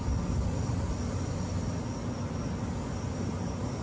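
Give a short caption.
Crickets chirping in a steady, evenly pulsing high trill, over a continuous low rumble.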